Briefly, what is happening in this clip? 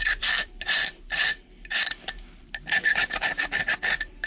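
A hobby knife blade scraping the jagged broken rim of a mug in rapid repeated strokes, trimming the broken edge down, with a thin squeaky ring to each stroke.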